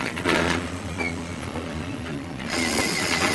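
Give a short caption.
Small electric motor and gear train of a motorized cardboard model tractor running, a steady hum with irregular clicking and knocking from the mechanism.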